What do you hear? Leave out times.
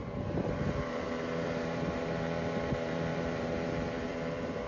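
Small outboard motor pushing an inflatable boat along at a steady note.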